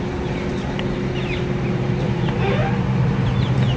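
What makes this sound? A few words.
chickens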